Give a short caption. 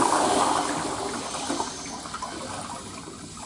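Several short knocks and clicks.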